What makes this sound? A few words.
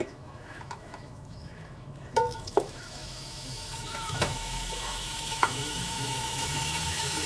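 frying meat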